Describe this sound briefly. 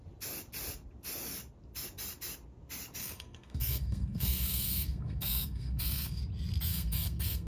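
Aerosol spray paint can spraying metal go-kart brackets in many short hissing bursts, one after another.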